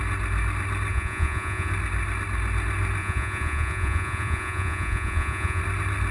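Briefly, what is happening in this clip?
Pulling tractor's engine running steadily, loud and close from a camera mounted on its roll cage.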